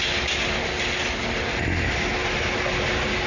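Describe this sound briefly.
Heavy water gushing out of an overwhelmed rain downspout and splashing, a steady rushing noise after a downpour. A faint steady hum runs underneath.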